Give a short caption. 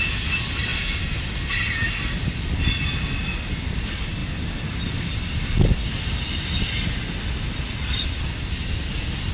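Freight cars of a manifest train rolling past: a steady rumble of steel wheels on rail.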